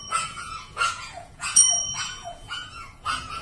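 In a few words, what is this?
metronome; service bell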